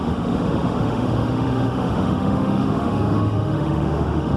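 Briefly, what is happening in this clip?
Inside a Gillig Low Floor trolley-replica transit bus under way: its Cummins ISL9 diesel and Voith automatic transmission run steadily under road and tyre noise.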